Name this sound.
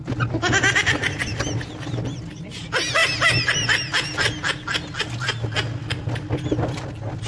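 laughter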